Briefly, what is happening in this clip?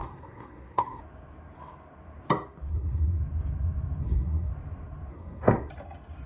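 Light scraping and handling noise as wet black-powder paste is scooped from a jar and packed into the small paper tube of a homemade electric match, with four sharper taps spread through.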